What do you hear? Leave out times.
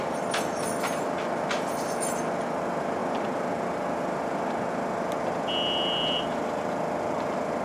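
A New York City subway train standing at the platform, its equipment humming steadily with several mixed tones.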